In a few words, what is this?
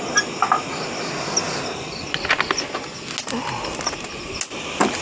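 pouring water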